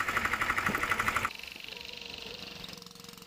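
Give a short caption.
A small engine running with a fast, even pulse.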